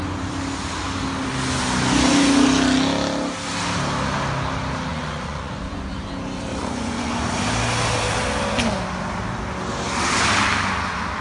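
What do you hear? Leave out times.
Cars driving past one after another, their engines accelerating and changing pitch as they go by, with several louder passes through the stretch.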